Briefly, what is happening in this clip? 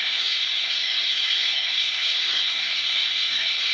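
Steady loud hiss of steam from a model steam locomotive's sound system.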